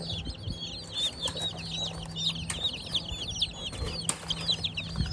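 A group of young chicks peeping nonstop, with many short, high, shrill cheeps overlapping. A few sharp knocks and a low steady hum sound underneath.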